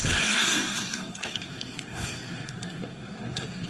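A baitcasting reel just after a cast: a brief hiss near the start, a single sharp click about one and a half seconds in, then a faint quiet retrieve.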